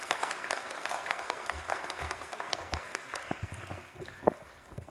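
Audience applause, faint, thinning out and dying away about four seconds in.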